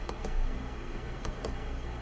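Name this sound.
static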